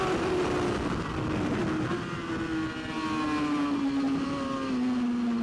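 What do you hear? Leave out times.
BMW S1000RR superbike's inline-four race engine heard from onboard at speed over wind rush. The revs hold high.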